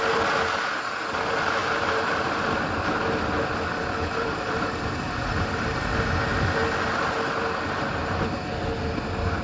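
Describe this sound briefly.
Motorcycle engine running steadily under way, a constant even tone over a rushing noise.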